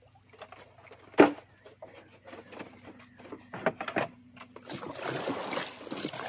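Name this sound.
boat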